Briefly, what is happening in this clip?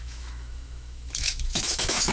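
Plastic pieces of a broken alarm clock clicking and clattering as they are handled and pulled apart by hand.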